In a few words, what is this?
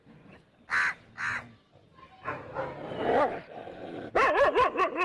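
dog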